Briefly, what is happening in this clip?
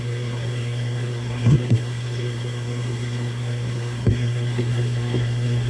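Seagate Enterprise Capacity 2.5 HDD v3 (ST1000NX0313), a 7200 rpm 2.5-inch hard drive, spinning with a steady hum.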